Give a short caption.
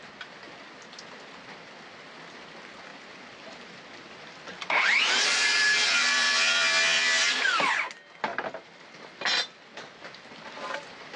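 Power saw cutting a wooden board.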